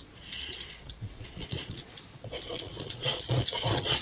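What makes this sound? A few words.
paper handling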